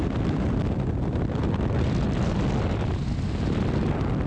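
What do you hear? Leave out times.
Skydiving freefall wind rushing over a head-mounted action camera's microphone: a loud, steady, deep buffeting rush.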